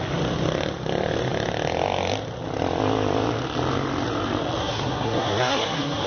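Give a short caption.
Off-road dirt bike engines running hard and revving as the bikes race along a dirt track, their pitch rising and falling with the throttle.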